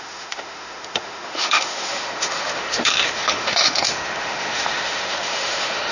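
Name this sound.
hand tools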